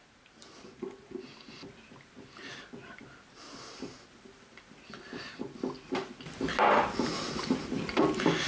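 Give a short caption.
Silicone whisk beating a vinaigrette in a small glass bowl.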